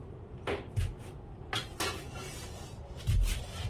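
Handling noises: several sharp clicks and knocks, the loudest about two seconds in, and a dull thump near the end.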